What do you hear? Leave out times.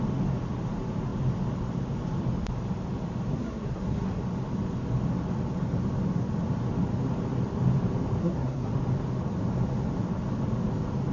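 Steady low rumble of road and engine noise inside a car cruising at about 75 km/h, picked up by the windscreen-mounted dash cam's microphone.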